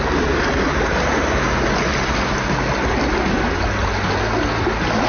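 Calm sea water gently lapping and washing against shoreline rocks, a steady soft wash.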